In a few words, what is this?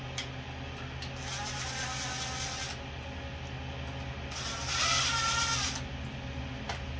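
cordless drill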